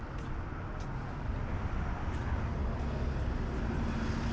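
Street traffic: a steady rumble of passing vehicles, growing a little louder near the end.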